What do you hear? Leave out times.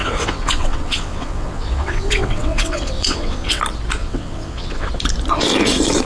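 Close-miked chewing of soft braised food, with wet, sticky mouth sounds and many short sharp clicks of lips and tongue.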